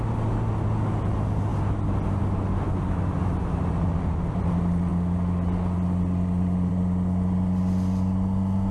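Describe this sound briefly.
Suzuki GSX-R1000R inline-four engine accelerating.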